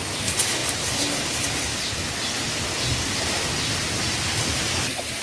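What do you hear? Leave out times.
A steady hiss of outdoor background noise, with a few faint ticks.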